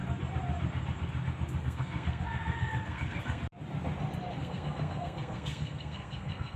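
A low, steady rumble like a running engine or motor, with a few faint whistling calls above it. The sound breaks off sharply twice, once about halfway and once near the end.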